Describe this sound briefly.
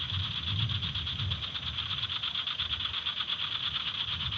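Night chorus of insects and frogs: a steady, high-pitched, fast-pulsing trill, with a faint irregular low rumble underneath.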